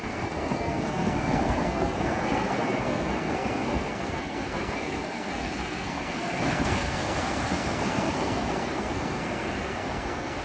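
Rough sea surf breaking over rocks, a continuous rushing wash of waves that swells a little now and then.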